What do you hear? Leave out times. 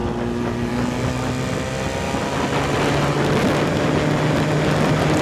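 Vikhr-30 two-stroke outboard motor running with the boat under way.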